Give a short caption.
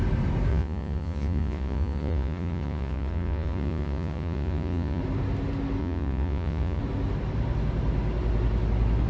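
Steady low rumble of a vehicle driving, heard from inside its cabin.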